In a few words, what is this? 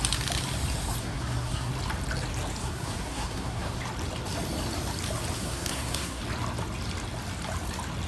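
spray can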